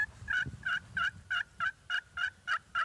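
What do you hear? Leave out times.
Wild turkey calling.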